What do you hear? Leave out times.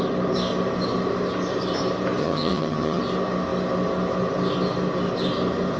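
Short, high chirps repeated irregularly, like a small bird chirping, over a steady mechanical hum.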